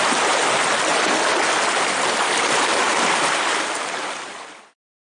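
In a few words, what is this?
surf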